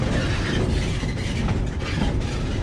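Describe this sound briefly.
Carriages of a 750 mm narrow-gauge passenger train running, heard from on board: a steady rumble of the wheels with the clickety-clack of rail joints.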